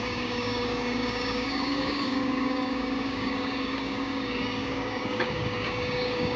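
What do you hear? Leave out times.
Diesel engine and hydraulics of a JCB crawler excavator running steadily with a droning hum while it swings and dumps a bucket of soil.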